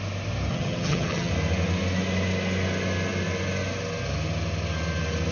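Rice combine harvester's diesel engine running steadily while the machine sits bogged in deep mud and water, its note wavering slightly as it works to move.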